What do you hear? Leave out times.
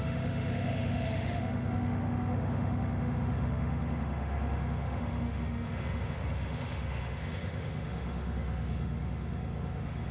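Diesel locomotive climbing a grade under heavy load, its engine running loud and steady.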